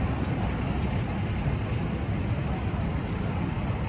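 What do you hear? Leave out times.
Fire engine's motor and pump running steadily as it supplies the hose line: a low, even rumble under a hiss.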